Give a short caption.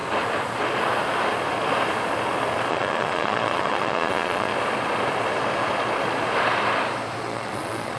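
A GTT glassworking torch burning a small, tight flame, heard as a steady rushing hiss.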